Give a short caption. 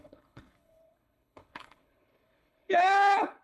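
Handling of a plastic takeout container and its lid: a few sharp clicks and knocks.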